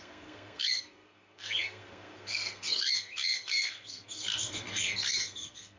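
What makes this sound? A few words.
conure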